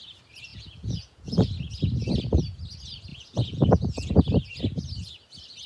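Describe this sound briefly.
Small garden birds chirping and singing continuously.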